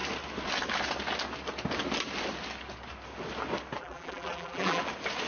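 Black plastic trash bag rustling and crinkling as it is handled and pulled out of a plastic barrel. The rustles come unevenly and are loudest about one and a half seconds in and again near the end.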